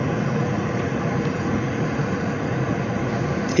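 Steady low hiss with a faint hum, even throughout and without distinct knocks or clicks, until a man's voice begins near the end.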